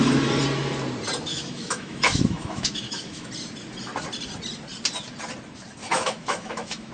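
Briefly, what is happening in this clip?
Gear being shifted around a garage, including a steel mower deck.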